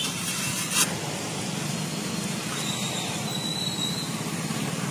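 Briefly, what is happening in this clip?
Steady street traffic noise with a low engine hum.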